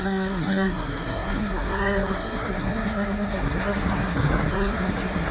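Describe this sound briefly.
A quadcopter's four brushless 2212 1000KV motors and propellers buzzing steadily in flight, heard from the camera on board.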